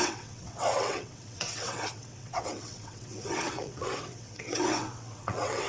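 Wooden spatula scraping through thick semolina halwa paste in a nonstick kadai, in repeated strokes a little more than one a second. The stirring is continuous so the paste does not catch and burn on the bottom while the milk cooks off.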